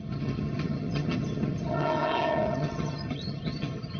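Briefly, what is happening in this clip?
Battery-powered toy steam locomotive running along a plastic track, its motor and wheels making a steady rattle as it pulls its wagons.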